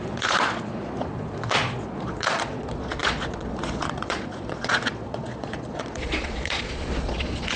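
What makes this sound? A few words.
pork rind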